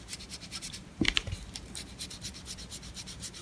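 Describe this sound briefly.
Round foam ink-blending tool rubbed in quick small circles over cardstock, blending Distress ink into a sky: a faint, rapid scratchy rubbing in spells, with short pauses.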